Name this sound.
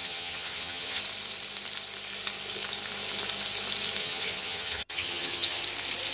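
frying fish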